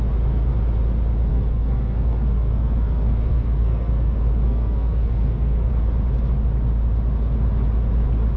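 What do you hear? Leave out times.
MAN TGX 18.510 semi-truck's inline-six diesel engine running steadily on the road, a constant deep rumble mixed with tyre and road noise, with no change in revs or speed.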